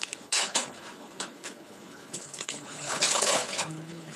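Metal pots and utensils clattering at a stainless kitchen sink: a few sharp knocks, then a short rush of noise about three seconds in.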